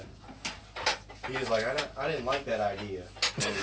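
Indistinct voices talking over a low steady hum, with a few sharp clicks and knocks of equipment being handled.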